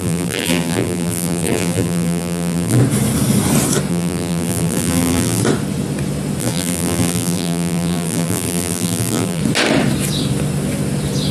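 A kitchen knife cutting through peeled eggplant and knocking on a bamboo cutting board: about a dozen sharp, irregular taps as the eggplant is cut into thin lengthwise strips, over a steady low hum.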